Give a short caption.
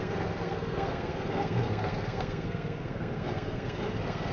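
Simplicity Wonder Boy riding mower, fitted with a replacement Honda engine, running steadily while it is driven along in low gear.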